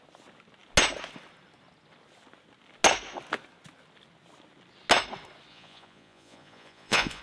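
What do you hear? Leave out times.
Sledgehammer driving a steel splitting wedge into a stump.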